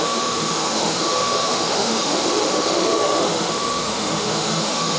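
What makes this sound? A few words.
vacuum cleaner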